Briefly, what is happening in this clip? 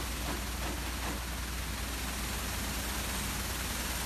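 Oilfield shale shaker on a Kodiak Total Clean mud system running with a steady, loud low drone and rumble as drilled cuttings travel across its vibrating screens.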